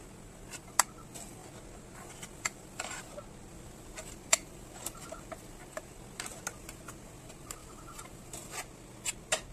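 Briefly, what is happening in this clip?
Steel ladle clinking and scraping against a steel kadai while stirring mushrooms in turmeric water.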